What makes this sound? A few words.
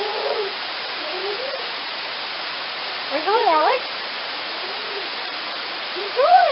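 cat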